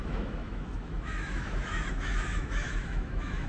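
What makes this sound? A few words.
crow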